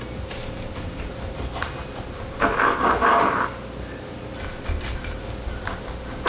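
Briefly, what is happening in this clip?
Kitchen knife sawing through a baked sticky rice cake on a wooden cutting board.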